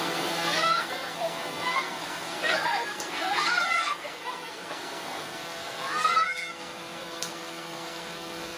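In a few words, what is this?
leaf blower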